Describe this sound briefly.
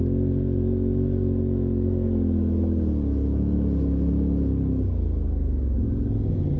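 Turbocharged Polaris RZR side-by-side's engine pulling up a rocky trail, revving up and easing off several times.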